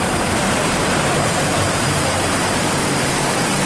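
DJI T40 agricultural spray drone in flight, its coaxial rotors giving a loud, steady whir.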